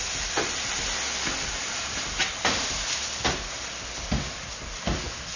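Snow and meltwater sizzling and hissing into steam on the hot top of a wood stove, steady throughout, with a few short knocks as the snow-packed tank is worked over it.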